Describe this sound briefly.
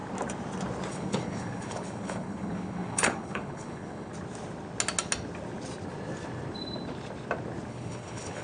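Scattered metallic clinks and taps of hand tools on engine parts as a bolt is worked loose in a car's engine bay.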